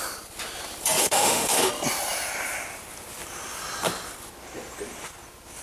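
A few brief knocks and clatters of cookware being handled in a kitchen. The loudest is a sharp knock a little under two seconds in, and a fainter knock comes about four seconds in.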